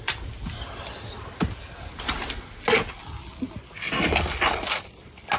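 Metal serving spoon scraping and knocking against a metal frying pan as fried chicken pieces are dished onto a plate. There are several sharp clinks, the loudest about two and a half seconds in, and a short stretch of scraping shortly before the end.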